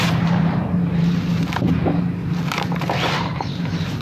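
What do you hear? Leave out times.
Lumps of dry dirt crushed by hand, crumbling with irregular crunches and crackles as the crumbs and powder pour into a metal basin. A steady low hum runs underneath.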